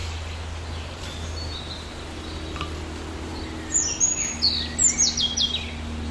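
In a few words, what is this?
bird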